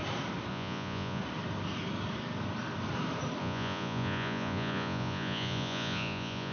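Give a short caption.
Steady loud whir of pig-barn ventilation fans.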